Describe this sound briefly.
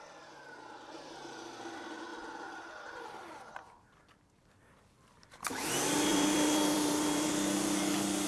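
Vacuum motor of a car-interior cleaning machine running in several short stretches, each starting with a rising spin-up into a steady hum, with short gaps between them. The last, longest stretch runs at a slightly higher pitch.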